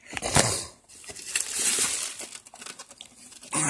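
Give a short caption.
Plastic packaging and bubble wrap rustling and crinkling in irregular bursts as hands pull a boxed fan out of its wrapping, with bits of tearing.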